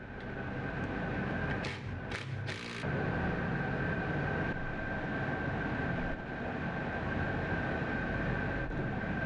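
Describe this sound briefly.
A steady mechanical drone with a constant high whine, from an unidentified running machine, under a few sharp clicks and knocks of metal parts being handled.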